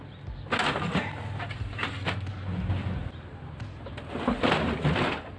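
The plastic paper tray of a Brother DCP-L2540DW laser printer is pulled out of the machine, scraping and clattering for a couple of seconds. A second short burst of plastic rattling and knocks follows near the end.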